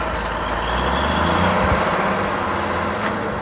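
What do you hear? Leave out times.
Komatsu D155-1 crawler dozer's diesel engine running steadily.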